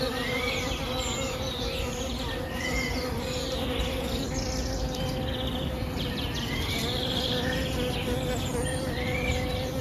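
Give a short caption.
Bees foraging at hellebore flowers, buzzing in a faint, steady hum.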